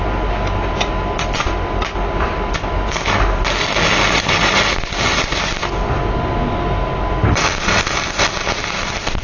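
Stick-welding arc on mild steel rebar: a few sharp clicks as the electrode is struck against the rod, then the arc crackling for a few seconds, breaking off, and crackling again for about three seconds near the end.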